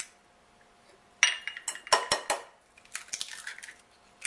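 Eggs being cracked against the rim of a glass mixing bowl. A sharp knock about one and a half seconds in makes the bowl ring briefly, then comes a quick run of clicks and crackles as the shell is pulled apart, and more shell clicks follow later.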